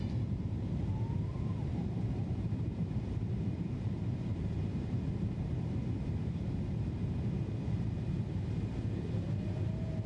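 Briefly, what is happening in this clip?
Cabin noise of a Boeing 777-300ER on final approach, heard at a window seat beside the wing: a steady low rumble of its GE90 turbofan engines and the airflow.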